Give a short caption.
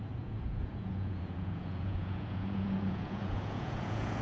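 Diesel locomotive engine running, a low hum whose pitch shifts in steps.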